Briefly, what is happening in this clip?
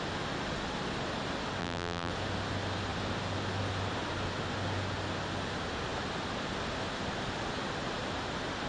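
Thunderstorm: a steady hiss of heavy rain and wind.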